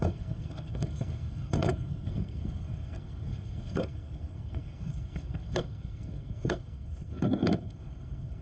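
Sharp, irregular knocks and taps on a plastic table top as a catfish is cut with a knife behind its head: about six of them, with a short cluster near the end, over a steady low background rumble.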